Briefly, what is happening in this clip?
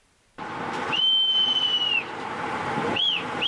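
A boatswain's call (bosun's pipe) piping a visitor aboard a naval vessel.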